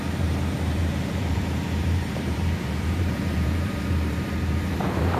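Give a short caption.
Ship's engine running with a steady deep hum, heard on deck, over the rush of the churning wake and wind on the microphone.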